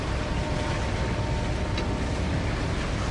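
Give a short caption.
Pilot boat's engines running at a steady low rumble while it holds alongside a ship's hull, with water washing between the hulls and wind on the microphone.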